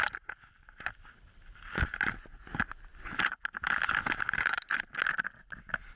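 Camera handling noise: rubbing, scraping and knocks as the camera is moved and carried, with many sharp knocks scattered through.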